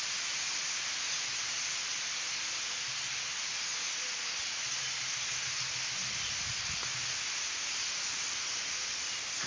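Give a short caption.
A vast roost of starlings chattering all at once in the trees, thousands of calls blending into one dense, steady hiss as the flock gathers to leave the roost.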